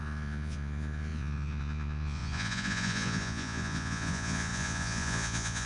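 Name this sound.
tractor engine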